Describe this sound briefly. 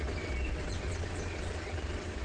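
Steady low outdoor rumble with a faint steady hum, and scattered short bird chirps.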